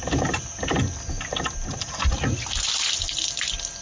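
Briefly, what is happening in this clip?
Plastic housing of a GE whole-house water filter being unscrewed and lifted off, with repeated small plastic knocks and scrapes.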